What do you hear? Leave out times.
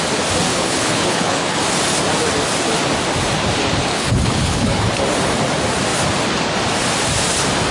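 Lake waves washing steadily against shoreline rocks in the wind, with gusts buffeting the microphone in low rumbles.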